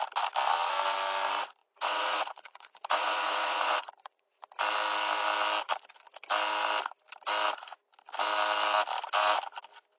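Brother electric sewing machine stitching in about seven short bursts, its motor whirring with a steady pitch while each run lasts, stopping and starting with brief gaps between.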